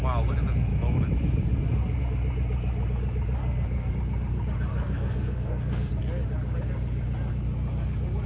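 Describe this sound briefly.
An engine idling steadily at an even speed, with people chatting in the background.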